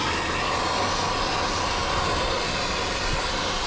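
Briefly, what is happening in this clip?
Brazing torch flame hissing steadily while a copper suction line is heated and brazed onto a replacement mini-split compressor, with a steady machinery hum underneath.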